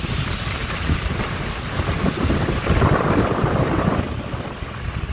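Steady rushing hiss of a high waterfall, with wind buffeting the microphone in low rumbles. It swells louder a little past halfway, then eases off.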